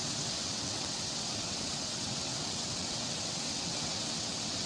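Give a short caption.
Heavy canal water rushing through the sluice gates of a canal head regulator and churning as white water below them: a steady, even rush with no breaks.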